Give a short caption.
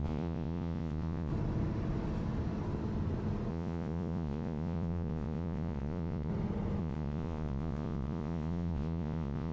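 Car driving, heard inside the cabin: a steady low engine drone over tyre and road rumble.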